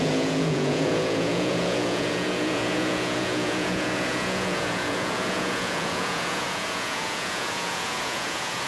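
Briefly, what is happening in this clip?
Multi-engine modified pulling tractor running at full throttle under load, its engine pitch wavering up and down.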